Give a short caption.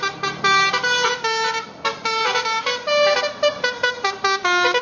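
Basuri telolet bus horn playing a quick multi-note tune, the notes stepping rapidly up and down.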